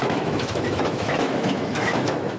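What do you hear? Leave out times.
Black plastic wrapping rustling and crinkling, with scattered knocks and scrapes, as plastic-wrapped machines are lifted and shoved onto a pickup truck's bed. A few short high squeaks sound now and then.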